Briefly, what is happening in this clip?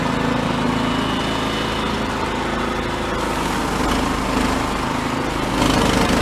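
Toro Snowmaster 724 QXE single-stage snowblower running under load, its four-stroke engine holding a steady note while the auger chews through deep, heavy, refrozen snow and throws it out the chute.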